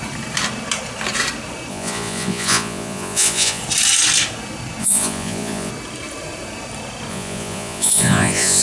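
Scattered faint clicks and taps of watercolour painting tools, with a short rustle a little before halfway as the spiral-bound watercolour journal is shifted on the table.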